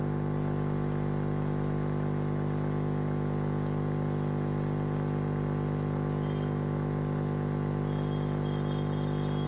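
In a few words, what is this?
electrical hum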